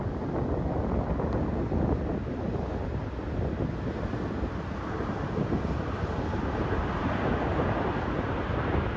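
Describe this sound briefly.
Wind buffeting the microphone over the steady rush of a taxiing British Airways Boeing 787-8's Rolls-Royce Trent 1000 jet engines.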